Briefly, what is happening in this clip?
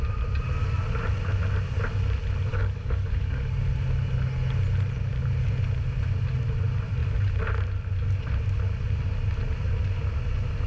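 Ford 7000 tractor's four-cylinder turbo diesel engine running steadily under way, towing an empty trailer, heard from the trailer as a constant low rumble mixed with the trailer's road noise.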